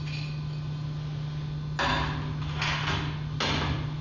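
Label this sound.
knocking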